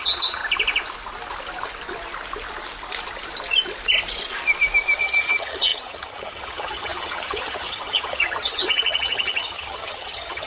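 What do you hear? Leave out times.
Wild birds calling at intervals.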